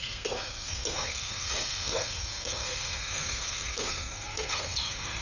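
Goat meat pieces frying in an iron kadai with a steady sizzle that grows louder about half a second in. A metal spatula scrapes and clinks against the pan in short strokes as the meat is stirred.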